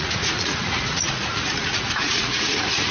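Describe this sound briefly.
A motor vehicle's engine running steadily, with scattered clicks and clatter over it.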